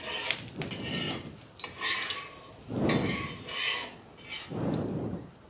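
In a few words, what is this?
utensil scraping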